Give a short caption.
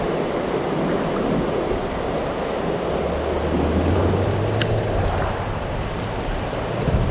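River water rushing steadily over rocks, with wind buffeting the microphone now and then as a low rumble.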